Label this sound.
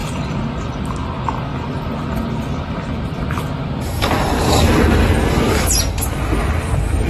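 pouring liquid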